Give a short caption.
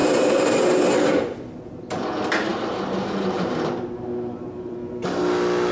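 Capresso C1000 automatic espresso machine starting a brew cycle.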